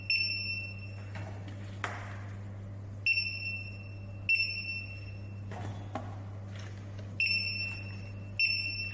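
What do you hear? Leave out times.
Desktop omnidirectional barcode scanner beeping on each successful read.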